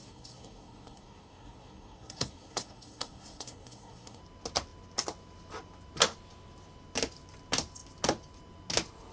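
Clear hard plastic trading-card holders clicking and tapping against each other and the tabletop as a stack of cased cards is handled and sorted. Irregular sharp clicks begin about two seconds in.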